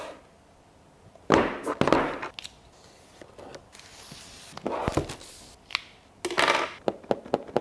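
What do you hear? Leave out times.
Handling sounds of unboxing a smartphone.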